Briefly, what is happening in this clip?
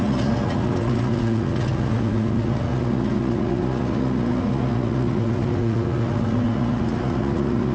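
Lawn mower engine running loudly and steadily at a constant pitch under mowing load.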